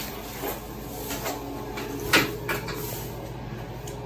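Steady low room hum in a small restroom, with a few light knocks and one sharper knock about two seconds in.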